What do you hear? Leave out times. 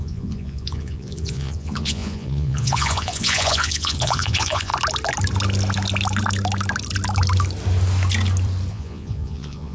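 Hands scooping and stirring through shallow pond water, with water pouring and dripping off them in irregular bursts.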